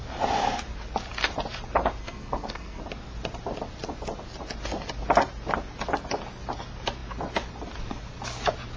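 Paper pages of an old hardcover book being turned by hand: a swish about half a second in, then many light rustles, taps and clicks of paper, over a faint steady low hum.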